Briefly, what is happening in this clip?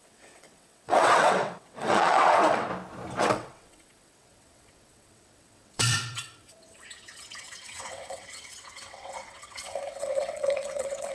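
A few light clicks and handling noises.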